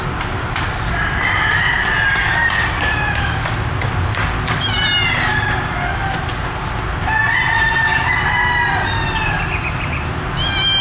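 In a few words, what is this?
cat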